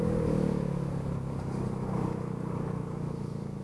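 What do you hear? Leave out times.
A 2006 Baotian BT50QT-9D scooter's 139QMB four-stroke engine running under way.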